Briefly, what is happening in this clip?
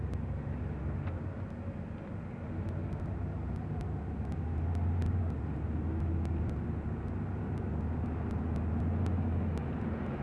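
Traffic noise heard from inside a moving car.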